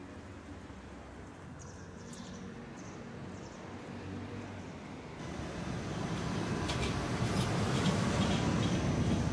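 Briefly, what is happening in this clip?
Vienna U-Bahn line U4 metro train running past on the track below.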